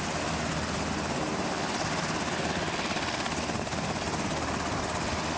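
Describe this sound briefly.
Coast Guard MH-60 Jayhawk helicopter running, its turbine engines and rotor making a steady loud noise.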